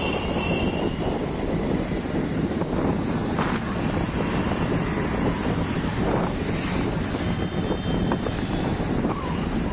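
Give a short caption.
Steady rush of wind on the microphone mixed with the rumble of engines and tyres from a ride through city street traffic.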